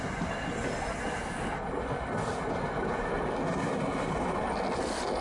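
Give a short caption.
Commuter train wheels rumbling and clattering over the rails.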